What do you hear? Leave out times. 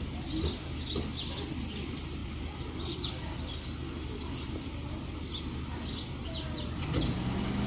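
Small birds chirping in quick, short high calls over a low background rumble.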